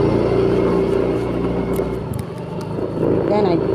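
Small motor-scooter engine running steadily on the move, its note falling away a little past halfway as the throttle eases.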